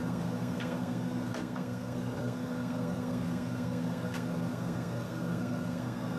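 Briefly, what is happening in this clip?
Steady hum of woodworking shop machinery running idle, no cut being made, with a few sharp knocks as panels are handled on the steel saw table.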